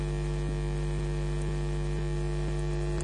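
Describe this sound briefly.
Loud, steady electrical mains hum and buzz in a nest camera's audio feed, with hiss and a few faint crackles.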